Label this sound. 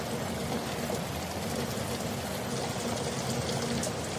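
water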